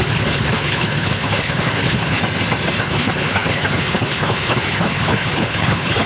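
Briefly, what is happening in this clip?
2TE10U diesel locomotive running on the move, its 10D100M two-stroke opposed-piston diesel engines giving a strong, steady low throb, with train wheels clacking over rail joints.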